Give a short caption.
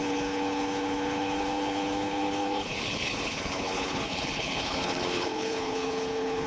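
Simson two-stroke moped engine running hard at high revs while riding, its pitch held steady and dropping briefly at gear changes.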